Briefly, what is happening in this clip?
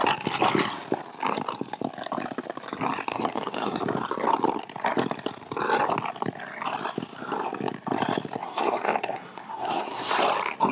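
Ice skate blades scraping and gliding over rough natural ice on a frozen swamp, in a run of uneven strokes.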